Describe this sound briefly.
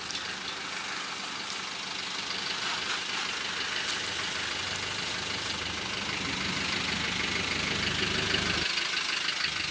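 A 4x4 engine idling steadily.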